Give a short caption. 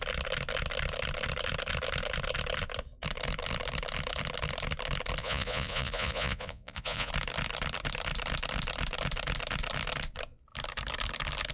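Fast typing on an FL Esports CMK98 mechanical keyboard with Kailh Box Red linear switches and SA-profile PBT keycaps.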